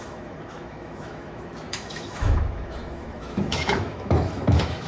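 A spoon stirring broth in a large stainless steel stockpot, knocking against the pot: a soft low thump a little past the middle, then several sharp clinks near the end.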